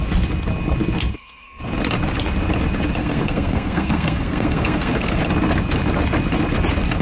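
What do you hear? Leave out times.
Bubble-wrap packaging being handled and cut open with scissors: plastic crinkling with scattered small clicks and snips.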